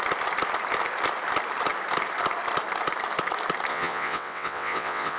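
Audience applauding: many hands clapping at once in a steady, dense round that eases slightly near the end.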